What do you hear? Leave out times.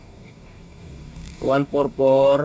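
Clicking of a radio transceiver's tuning knob as the frequency is changed.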